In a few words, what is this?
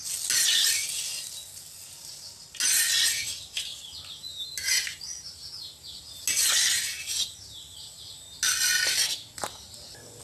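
cooking utensils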